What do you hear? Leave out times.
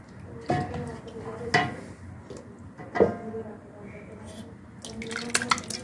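Marinated chicken pieces being set down in a large metal cooking pot: scattered wet slaps and light knocks against the metal.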